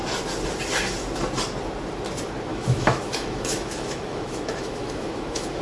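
Low, steady room noise with a few light taps and clicks, one a little louder about three seconds in.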